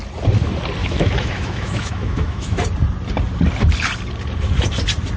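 Fishing boat's engine running with a steady low rumble, wind buffeting the microphone, and scattered short knocks and clicks, the loudest about four seconds in.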